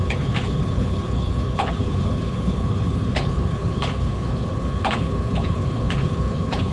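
Computer keyboard keys being pressed one at a time, about nine separate clicks at uneven spacing, as an IP address is typed in. A faint steady hum lies underneath.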